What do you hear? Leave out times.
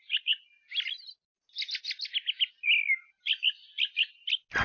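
Scattered sharp clicks over a low hum.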